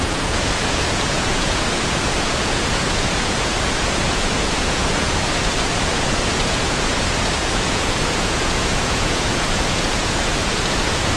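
Steady, faint hiss of the recording's background noise, with no other distinct sound.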